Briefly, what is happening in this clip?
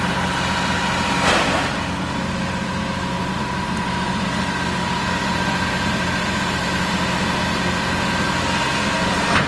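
Diesel engines of Caterpillar hydraulic excavators running steadily during demolition.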